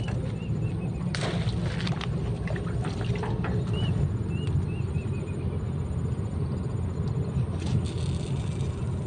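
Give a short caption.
A steady low rush of open-air noise.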